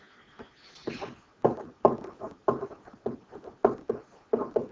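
A series of irregular sharp knocks, starting about a second in and then coming roughly twice a second.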